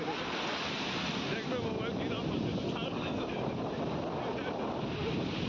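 Sea surf breaking and washing up the beach, with wind buffeting the phone's microphone in a steady loud rush.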